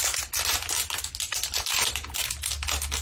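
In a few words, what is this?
plastic packaging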